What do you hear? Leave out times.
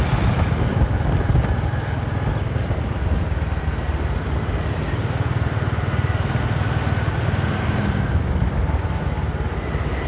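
Steady wind rumble on the microphone of a moving motorcycle, with road and traffic noise underneath.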